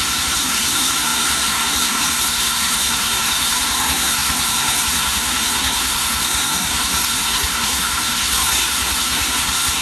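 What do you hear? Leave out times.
Vertical band sawmill running steadily while a log is fed through its blade and sawn into slabs: a constant machine drone with a thin high whine and a fast low throb.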